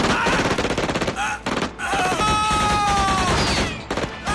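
Film gunfire: a rapid, dense volley of shots. From about two seconds in, a long, high, held tone that falls slightly sounds over the continuing shots.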